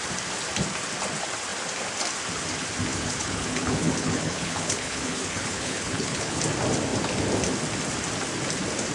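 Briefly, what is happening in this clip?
Heavy rain pouring steadily.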